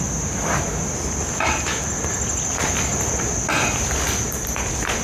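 Steady high-pitched chorus of insects, with the occasional crunch and knock of footsteps on a rubble-strewn floor, the sharpest about three and a half seconds in.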